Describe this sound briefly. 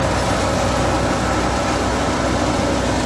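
National wheat thresher running while wheat is fed into it, together with the tractor engine beside it: a loud, steady mechanical drone with a constant low hum.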